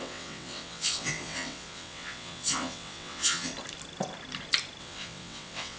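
A person chewing food with the mouth closed: wet mouth clicks and smacks, about half a dozen sharp ones at irregular intervals.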